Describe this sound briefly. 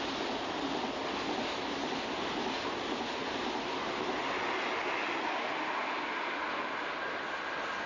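KTX high-speed train passing through a station at speed, a loud rush of wheel and air noise with clickety-clack over the rail joints.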